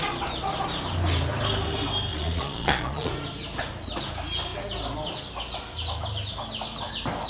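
Chickens clucking, with a few sharp snaps of dry straw being broken and fed into a small wood-burning stove; the sound cuts off suddenly near the end.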